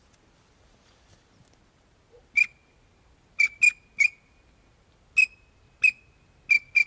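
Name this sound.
whistle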